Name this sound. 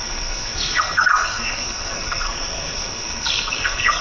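bird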